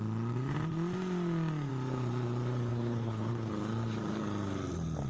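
A small Suzuki Jimny-type 4x4's engine working under load as it climbs a steep dirt slope. Its pitch rises about a second in, holds steady, then eases off near the end, with a thin steady whine running over it.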